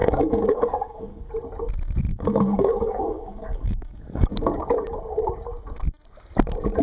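Muffled underwater sloshing and gurgling picked up by a submerged camera. It surges and fades about every two seconds, with a few sharp clicks in between.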